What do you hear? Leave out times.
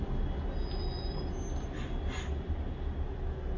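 Diesel engine of an articulated lorry running slowly close by, a steady deep rumble over tyre and road noise.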